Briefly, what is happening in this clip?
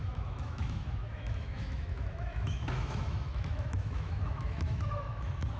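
Pickup basketball game in a gymnasium: a basketball bouncing on the hardwood floor in repeated sharp knocks, with players shouting and talking, all echoing in the large hall.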